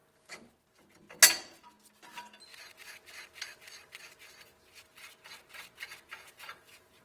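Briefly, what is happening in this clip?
Leaf-spring U-bolt nuts being spun off their threads by hand, metal scraping and clicking on the threads.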